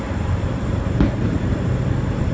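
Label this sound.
fireworks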